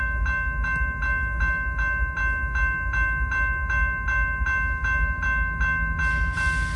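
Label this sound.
crossing bell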